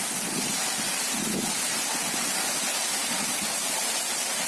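Steady rain falling, a dense even hiss with no break.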